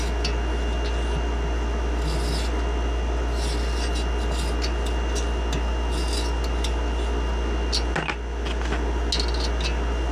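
A steel thread tap being turned with a small wrench in the aluminium spark plug hole of a VW Beetle cylinder head, chasing cross-threaded threads: faint scraping every second or two, with one sharp click about eight seconds in. A steady low hum runs underneath.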